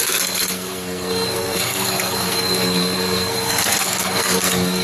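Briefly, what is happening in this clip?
Upright vacuum cleaner running on carpet: a steady motor hum with a thin high whine.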